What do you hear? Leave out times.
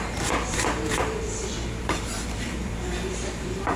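Kitchen knife chopping small red onions on a plastic cutting board: about ten irregular sharp knocks of the blade on the board.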